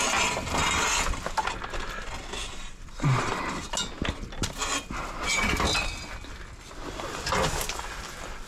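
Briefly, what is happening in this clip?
Scrap metal being handled, clattering and clanking.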